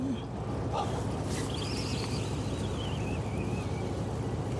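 Fishing boat's engine running with a steady low rumble. There is a sharp click about a second in, and a faint, wavering high whistle drifts downward over a couple of seconds.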